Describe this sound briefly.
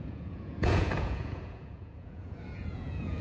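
Consumer aerial firework shells bursting overhead.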